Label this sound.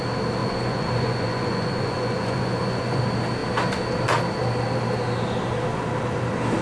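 room hum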